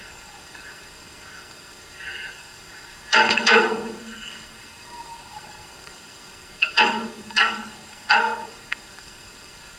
Lithuania, Vilnius, rain drops on metal
some kind of metallic watchtower and rain on it...recorded with contact mics
6 November 2012, 12:50